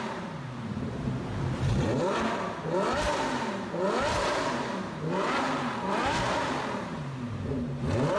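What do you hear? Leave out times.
Lamborghini Huracan EVO's V10 engine through an Fi Exhaust valvetronic catback with the valves open, blipped in a long series of quick free revs, each pitch rising and falling.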